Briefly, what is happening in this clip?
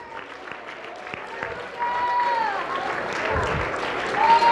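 A congregation clapping and shouting praise. It starts faint and builds steadily louder, with single voices calling out over the clapping.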